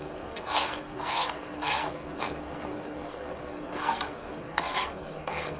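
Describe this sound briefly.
Metal spoon stirring thick kheer in a metal pan, scraping and clinking against the pan in short, irregular strokes.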